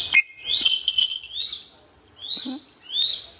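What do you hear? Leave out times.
A trained hawk (ưng ấn, a small Accipiter) calling.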